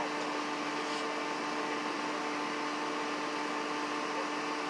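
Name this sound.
machine hum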